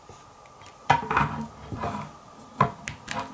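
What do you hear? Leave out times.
Plastic K'nex pieces clicking and knocking as the model is handled and a rod is pushed into the chassis.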